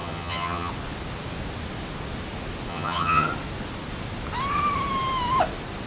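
Five-week-old kitten meowing three times: two short meows, then a longer one of about a second that drops off at the end.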